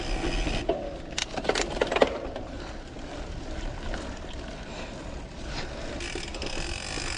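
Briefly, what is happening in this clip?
Gravel bike being ridden on a trail: tyre noise, wind on the action-camera microphone and rattling from the bike.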